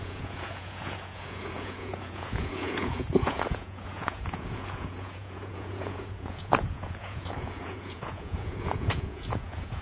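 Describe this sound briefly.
Footsteps on a dirt path with camera handling noise.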